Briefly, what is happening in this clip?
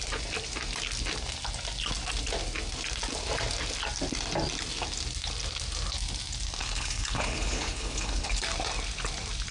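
Eating sounds: chewing and mouth noises over grilled mackerel and rice, with many short clicks of wooden chopsticks against an electric griddle and a bowl. Oil sizzles faintly on the hot griddle underneath.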